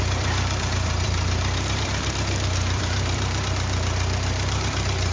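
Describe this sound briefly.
Ford 8N tractor's four-cylinder flathead engine running with a steady, deep drone while the tractor drags chained logs.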